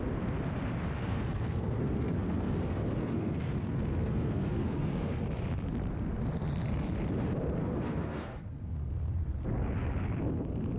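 Loud, steady rush of wind over the camera's microphone while descending under an open parachute canopy, easing briefly about eight and a half seconds in.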